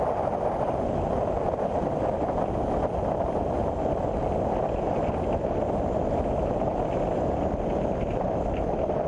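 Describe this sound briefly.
Bristell NG5 light aircraft's engine and propeller running steadily as it rolls along a grass airstrip, mixed with wind noise on the microphone.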